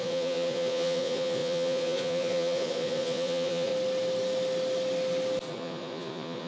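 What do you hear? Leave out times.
Mill City 1 kg drum coffee roaster running, its motor and fan humming steadily over beans tumbling.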